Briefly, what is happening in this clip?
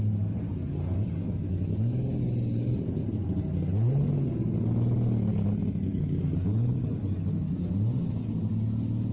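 Alfa Romeo GTV6 touring car's V6 engine idling with repeated throttle blips.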